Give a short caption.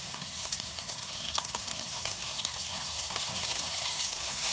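Raw mutton pieces sizzling in hot oil with fried onions in a pan.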